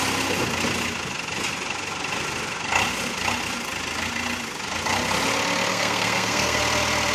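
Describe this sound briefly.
Backhoe loader's engine running at higher revs.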